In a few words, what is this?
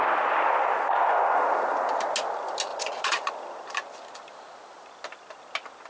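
rifle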